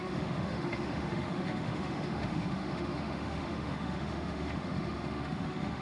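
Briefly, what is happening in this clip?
Gleaner combine's engine running steadily at idle, a dense unchanging mechanical hum.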